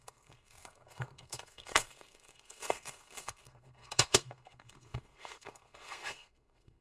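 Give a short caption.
Plastic shrink-wrap being crinkled and torn off a cardboard box of gel polish, with a few sharp taps and knocks of the box being handled.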